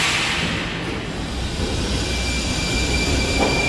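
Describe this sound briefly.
Moscow metro train at the platform.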